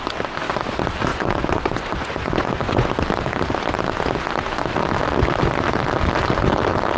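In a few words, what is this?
rain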